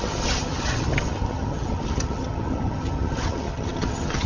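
Steady low hum heard inside a 2019 BMW X6 35i's cabin, with scattered light clicks and a few soft knocks near the end.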